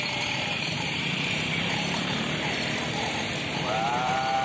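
Steady engine noise of passing road traffic. Near the end there is one short pitched call.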